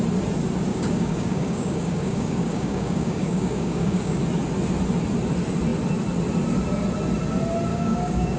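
Electric subway train running, a steady dense rail and running noise. About six and a half seconds in, a faint whine comes in and slowly rises in pitch.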